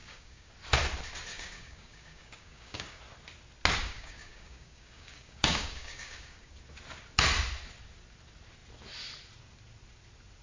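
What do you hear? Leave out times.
Fists striking a hanging heavy punching bag: about a dozen hard hits at an uneven pace, some coming in quick pairs, each with a short echo.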